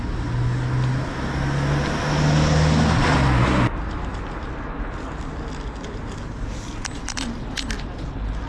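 A motor vehicle passing close on the street, its engine hum and tyre noise growing louder for about four seconds, then cutting off suddenly. Quieter street background follows, with a few sharp clicks near the end.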